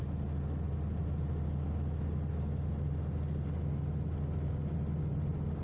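Steady in-cabin road noise of a car at motorway speed: a loud, constant low engine and tyre rumble with an even hiss of road and wind noise above it.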